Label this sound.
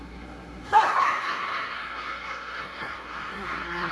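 laughter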